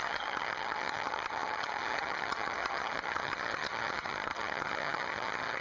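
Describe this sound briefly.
Large audience applauding steadily, many hands clapping.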